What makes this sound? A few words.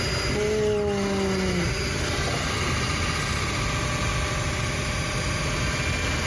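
hand mixer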